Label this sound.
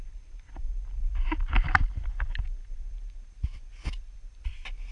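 water splashing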